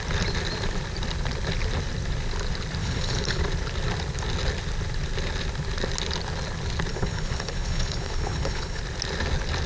Vyzuonos, Lithuania, a bough in a river - a bough in a river
contact microphone recording. a bough fallen into the river
28 March 2012, ~17:00